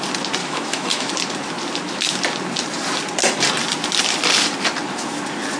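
Thin clear plastic bag crinkling and rustling as it is cut open and a plastic model-kit sprue is slid out, with scattered sharp crackles, the loudest about halfway through.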